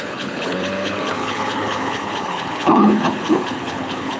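Pickup truck engine idling steadily, with a fast regular ticking over it. About two and a half seconds in there is a short loud burst, and a smaller one just after it.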